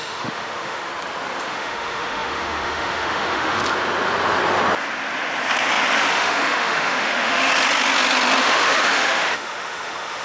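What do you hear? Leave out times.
Road traffic: vehicles passing on a main road, their tyre and engine noise swelling and fading.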